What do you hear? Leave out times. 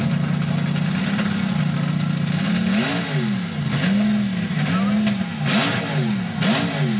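Built-up mud-bog pickup's engine revved hard again and again.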